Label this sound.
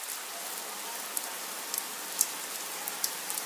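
rain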